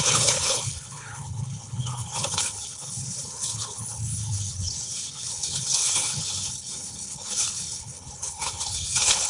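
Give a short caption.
Grass and weeds being pulled up by hand, with irregular rustling of leaves and stems.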